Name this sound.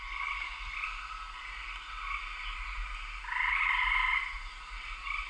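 frog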